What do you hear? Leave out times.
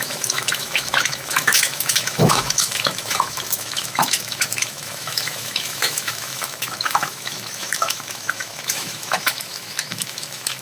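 Eggs frying in hot cooking oil in an aluminium frying pan.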